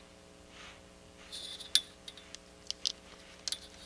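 Multimeter probe tips clicking against transistor leads on a circuit board while diode drops are measured. A cluster of small, sharp clicks starts about one and a half seconds in, the loudest about two seconds in, over a faint steady hum.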